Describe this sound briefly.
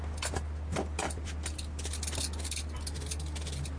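A vegetable peeler scraping the skin off an eggplant in a run of quick strokes, with scattered knocks on a plastic cutting board.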